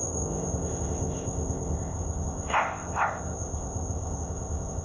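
Steady high-pitched chorus of night insects, with two short rustles about three seconds in.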